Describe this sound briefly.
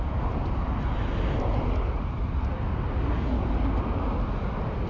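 Steady road traffic noise with a heavy, continuous low rumble.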